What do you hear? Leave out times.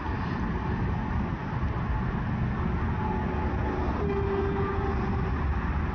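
Horn of an approaching Stadler FLIRT diesel multiple unit sounding for a grade crossing.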